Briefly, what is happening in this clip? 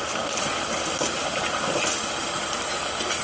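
Gas torch flame hissing steadily while torch-brazing steel, with the flux and bronze filler rod crackling and popping at the hot joint in scattered sharp clicks.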